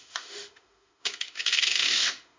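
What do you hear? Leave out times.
Small metal magnetic balls clicking and snapping against one another as they are pressed into rows and slabs by hand, in quick irregular clicks.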